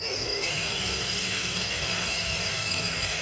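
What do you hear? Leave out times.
Power drill running, its bit drilling straight through the thin metal outer barrel of a Novritsch SSG10 airsoft rifle. A steady high whine.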